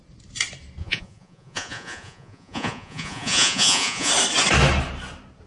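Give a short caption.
Metal clicks and clatter as a sliding-door profile and its roller fitting are handled.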